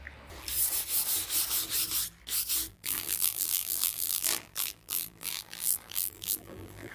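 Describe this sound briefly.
A rusty steel axe head is handled and scraped on a wooden worktable.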